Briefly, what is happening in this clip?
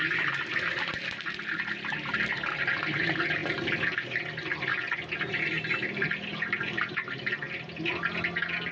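Hot oil in a large karahi sizzling and crackling as puris deep-fry, a steady dense sizzle full of fine pops.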